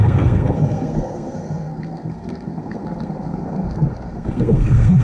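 Underwater scuba breathing: the diver's regulator exhaling a rush of bubbles at the start and again near the end, with a steady low wash between breaths and faint scattered clicks.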